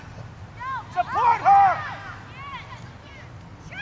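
High-pitched young voices shouting and calling across an open playing field, with a burst of calls loudest about one and a half seconds in, then quieter. A short knock sounds just before the loudest calls.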